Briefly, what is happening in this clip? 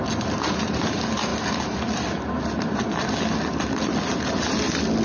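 Plastic mailer bag and packing tape crinkling as the parcel is handled and cut open with scissors.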